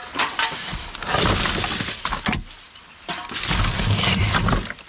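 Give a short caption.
Gloved hands rummaging through rubbish in a wheelie bin: plastic packaging and bags rustling and crinkling, with clicks, knocks and heavy bumps of containers and the bin being handled.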